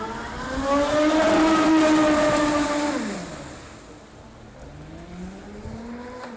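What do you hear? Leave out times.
Hype Surge Crusher RC catamaran's E-MAX brushless outrunner motor and propeller whining at high speed as the boat runs close past.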